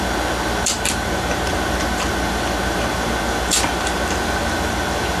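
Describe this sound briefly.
Chewing bites of crisp green mango, with a few sharp crunches scattered at irregular moments, over a steady machine hum in the room.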